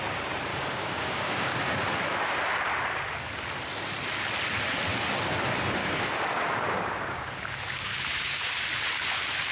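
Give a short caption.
Small waves breaking and washing up a stony beach.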